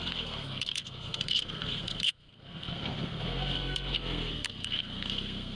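Five-a-side football match on artificial turf: sharp knocks of the ball being kicked, many in quick succession, over a steady low rumble and faint voices.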